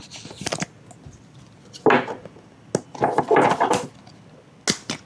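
Baseball trading cards and foil pack wrappers being handled: a few short clicks and crinkles, the loudest about two seconds in and a quick cluster around three and a half seconds.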